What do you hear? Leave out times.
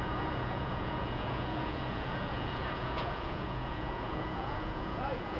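Fire-engine pumps running steadily, feeding charged hoses, under the talk and shouts of firefighters and onlookers.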